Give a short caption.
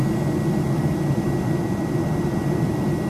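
Steady engine and airflow noise inside the cabin of a Boeing 737-900, whose CFM56-7B engines are turning on the approach to landing.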